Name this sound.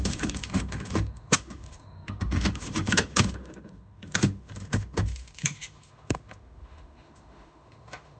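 keys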